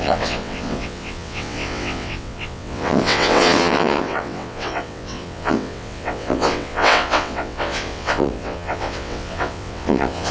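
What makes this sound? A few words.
clock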